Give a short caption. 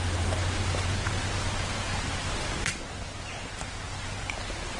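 Dry twigs and branches snapping in the woods.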